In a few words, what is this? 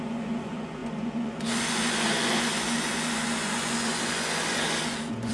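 die grinder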